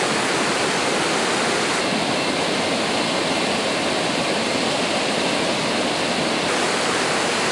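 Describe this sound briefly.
Floodwater rushing across a flooded street like rapids, a steady rushing noise.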